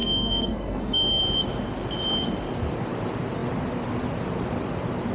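LRT train door warning beeper sounding three evenly spaced high beeps about a second apart, over the steady low rumble of the train and station.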